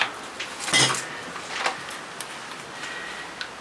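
A single sharp clink of hard objects knocking together about a second in, ringing briefly, followed by a few faint ticks.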